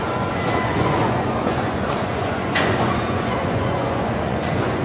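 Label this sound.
factory machinery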